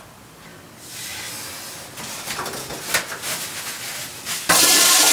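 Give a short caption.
Toilet flushing.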